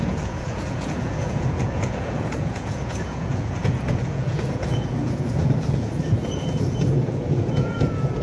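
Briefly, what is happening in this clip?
A moving vehicle's steady low rumble.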